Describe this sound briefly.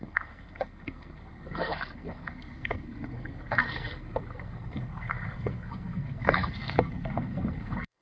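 Kayak paddles dipping and pulling through the water from an inflatable tandem kayak (Decathlon Itiwit Strenfit X500).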